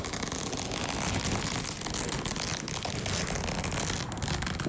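Dense crackling, crinkling noise that keeps up evenly for about four seconds, then fades away near the end.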